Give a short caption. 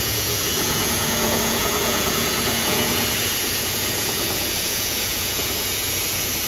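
CNC gantry milling machine with a right-angle milling head side-milling a cast iron casting: a steady machining noise of the spindle and cutter.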